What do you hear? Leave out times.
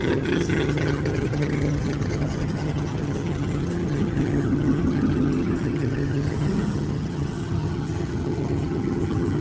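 Muscle cars (Ford Mustangs and Dodge Chargers) driving past one after another with loud exhausts, the engine pitch rising as they accelerate away.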